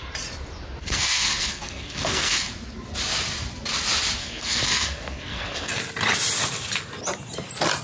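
A long-bristled grass broom sweeping a concrete floor in short swishing strokes, about one a second, followed near the end by a few light clicks and knocks.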